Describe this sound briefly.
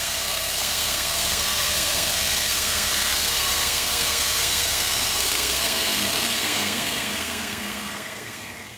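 Homemade 2x82-inch belt grinder with a 1.5 kW motor.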